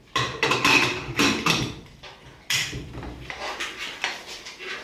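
An aluminium pressure cooker lid being fitted and turned shut by its handle: a run of metal clinks, scrapes and sharp knocks, with a louder knock a little before halfway, then the cooker is handled and lifted.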